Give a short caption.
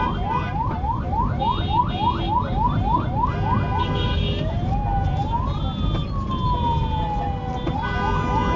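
Emergency-vehicle siren in slow city traffic.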